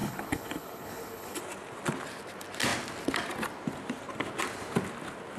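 Box-cutter blade slitting packing tape on a cardboard carton, then fingers working at the tape and flaps: a scatter of light scrapes and clicks, the sharpest about three seconds in.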